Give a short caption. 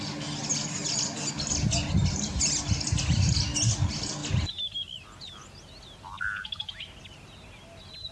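Field recordings of wild birds calling, in several cut clips: the first has a steady high tone behind it.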